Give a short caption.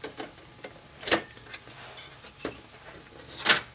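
Dell Optiplex 755 case cover being unlatched and lifted off: a series of light clicks and knocks.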